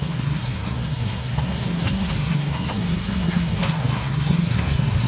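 A steady low rumble, engine-like, with scattered faint short chirps and clicks over it.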